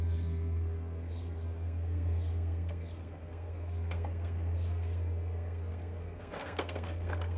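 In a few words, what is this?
tools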